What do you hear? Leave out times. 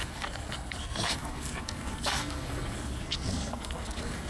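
A Staffordshire bull terrier swimming, the water splashing and sloshing around it in many short sharp splashes.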